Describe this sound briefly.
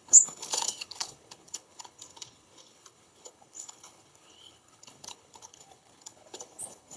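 Small songbirds at a bird feeder: quiet, scattered taps and clicks of birds pecking and cracking seed, with a few brief, high chirps.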